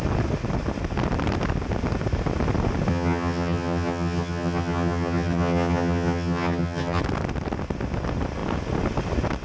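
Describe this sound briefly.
Wind buffeting a motorcycle-mounted camera's microphone while riding at road speed: a steady, loud rushing noise that swells and dips in gusts.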